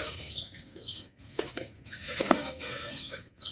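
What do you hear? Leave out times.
Hands raking and squeezing dry, earthy sand full of hard clumps.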